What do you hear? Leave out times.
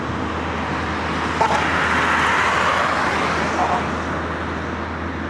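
Road traffic on a bridge: a heavy truck passes close by.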